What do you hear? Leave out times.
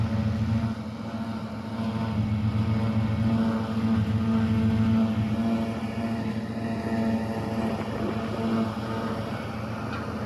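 Self-propelled forage harvester running under load as it chops grass and blows it into a silage trailer, with the accompanying tractor: a steady heavy engine drone with a constant hum, growing louder through the clip.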